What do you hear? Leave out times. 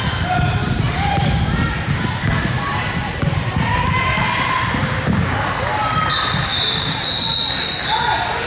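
A basketball bouncing repeatedly on a hardwood gym floor during play, mixed with indistinct shouting and chatter from players and spectators.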